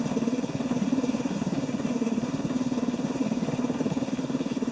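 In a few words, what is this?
air compressor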